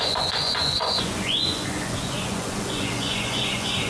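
Insects chirring in a steady high pulsing drone that stops about a second in, with a few faint clicks early. A short rising bird call follows, then faint bird chirps.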